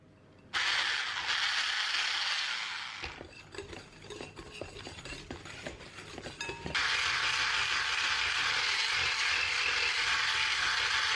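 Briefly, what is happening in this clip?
Electric whisk attachment on a hand blender running in a glass bowl, beating egg yolk and sugar, with a whir and the whisk rattling against the glass.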